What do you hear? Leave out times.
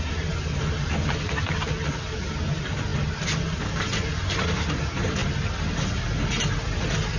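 Small hand rake scraping and clicking against a metal drain grate as leaves and debris are dragged out, over a steady low engine hum.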